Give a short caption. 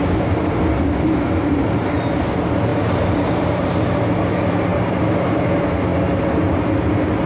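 MTR Island Line M-Train running through a tunnel, heard from inside the car by the doors: a steady rumble of wheels on rail with a constant low motor hum.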